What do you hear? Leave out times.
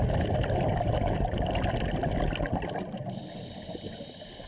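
Scuba regulator breathing underwater.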